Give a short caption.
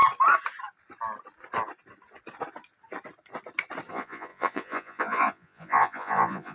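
A flock of domestic geese eating grain from a plastic bowl: constant rapid clicking and rustling of bills in the feed, broken by occasional honks.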